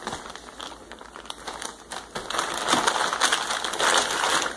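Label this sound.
plastic tarp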